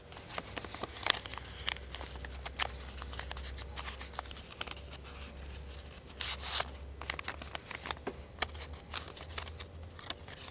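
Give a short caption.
A sheet of paper being folded by hand, faint: scattered crinkles and short sharp creasing clicks, over a low steady hum.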